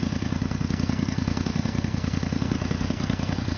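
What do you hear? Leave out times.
Side-by-side UTV engine running steadily at low revs while the vehicle works against a tree on a rock-crawling trail.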